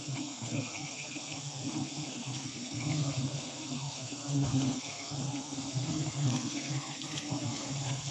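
A colony of wild honeybees buzzing steadily around their exposed comb, a wavering low hum, over an even high hiss.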